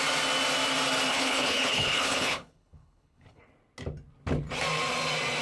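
Ryobi R18PD3 cordless drill-driver running under heavy load on first gear, driving a 6×100 mm lag screw into a timber block through a socket. It runs steadily for about three seconds and stops, two sharp knocks follow, and then it runs again for about a second.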